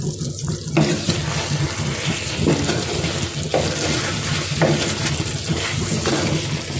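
A wooden spatula stirs thick chicken curry in an aluminium karahi over a low flame. The spatula drags and scrapes through the gravy in strokes roughly once a second, starting just over half a second in, over a steady sizzle.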